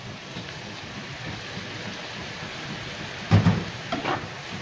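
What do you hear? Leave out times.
Beef, onions and ginger sizzling in a hot frying pan as soy sauce is poured in.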